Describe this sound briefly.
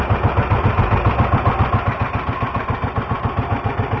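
A bangka's (Filipino outrigger fishing boat's) engine running with a steady, rapid pulsing beat.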